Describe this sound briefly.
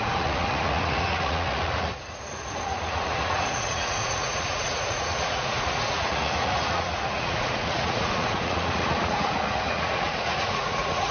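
Intermodal freight train's flatcars loaded with semi-trailers rolling past on a curve, with steady wheel-on-rail rumble and clatter. Several high flange squeals come and go as the wheels grind against the curved rail.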